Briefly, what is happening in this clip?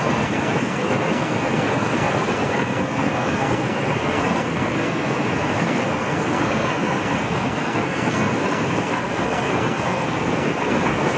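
Steel rolling mill running: a steady, loud din of roll stands and roller tables, with no pauses.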